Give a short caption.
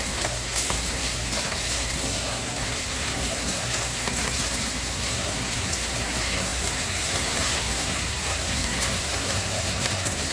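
Steady gentle rain falling.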